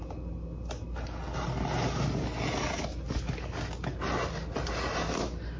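A scissors blade drawn along the packing tape on a cardboard box, slitting the tape with a scraping, tearing sound. A sharp click comes near the end.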